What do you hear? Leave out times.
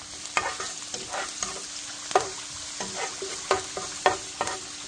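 Chopped garlic sizzling in oil in a nonstick frying pan, with many small taps and pops as it is stirred.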